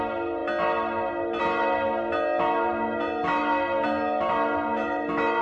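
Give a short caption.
Peal of large swinging church bells heard close up in the belfry, the 1759 Johann Peter Bach bell (strike note C♯) and 1952 Rincker bells (one on A). The clappers strike over and over in an uneven, overlapping rhythm, and each ringing tone hangs on under the next strike.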